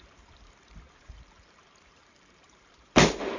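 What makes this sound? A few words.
gunshot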